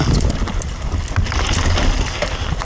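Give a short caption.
Mountain bike ridden fast down a rocky dirt trail: wind buffeting the camera microphone as a heavy steady rumble, with tyres crunching over dirt and stones and the bike knocking and rattling over bumps.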